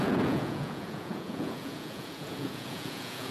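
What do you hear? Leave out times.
Torrential rain hissing steadily.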